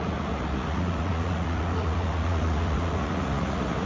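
Diesel engine of a Class 43 High Speed Train power car running as the train rolls slowly into the platform. It is a steady low hum.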